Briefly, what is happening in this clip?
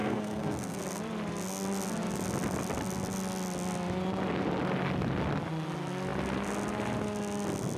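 RC model airplane motor running steadily, heard from aboard the plane, its pitch dipping and climbing back several times as the throttle is eased and opened.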